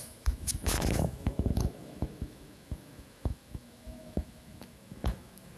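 Footsteps on a paved cave trail mixed with handling knocks on the phone: soft thumps and clicks about twice a second, with louder thumps about a second in and a sharp knock near the end.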